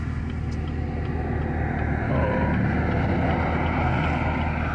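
Steady low engine and road noise inside the cabin of a Chevrolet Camaro SS's V8 as it drives along, swelling slightly about two seconds in.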